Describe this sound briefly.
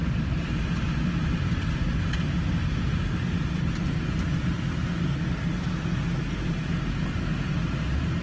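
Steady low engine and road drone inside the cabin of a 2002 Ford Thunderbird cruising at about 40 mph, its 3.9-litre V8 turning around 1,500 to 2,000 rpm.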